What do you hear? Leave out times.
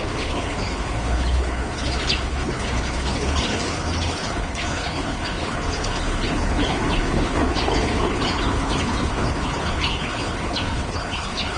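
Outdoor spring park ambience: birds chirping and calling throughout, with occasional low rumbles.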